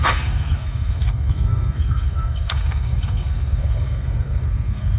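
A steady high drone of insects over a low rumble, broken by two sharp clicks, one just after the start and one about halfway through.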